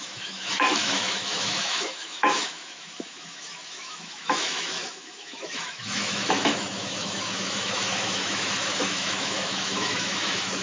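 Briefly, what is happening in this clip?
Noodles and vegetables being tossed and mixed with a spatula in a non-stick kadhai: a faint frying sizzle, with a handful of sharp knocks where the spatula strikes the pan.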